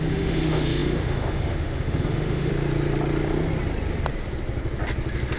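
Suzuki GSX-R150's single-cylinder engine running as the motorcycle is ridden in traffic, its note rising and falling a little with the throttle.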